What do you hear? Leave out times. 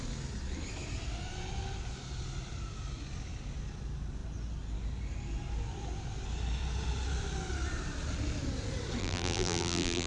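Radio-controlled monster truck's electric motor and gears whining, the pitch rising and falling over and over as it speeds up and slows down.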